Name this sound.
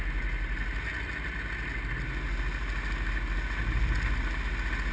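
paramotor engine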